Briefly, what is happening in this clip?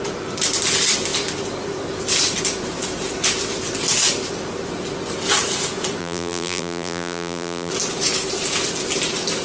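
Crisp, flaky crust of a baked phyllo börek crackling and crunching as fingers press it and break it open, in irregular crackles. A faint steady hum lies underneath.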